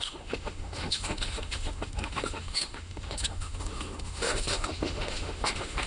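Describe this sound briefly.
Close-miked chewing of fatty pork skewered in chili sauce: soft, wet mouth smacks and clicks, repeated steadily.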